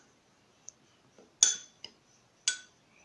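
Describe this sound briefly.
A spoon stirring ground spices in a glass measuring cup: irregular light clinks and taps of the spoon against the glass, a few of them ringing briefly.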